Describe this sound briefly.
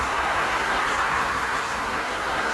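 Wetland outdoor ambience.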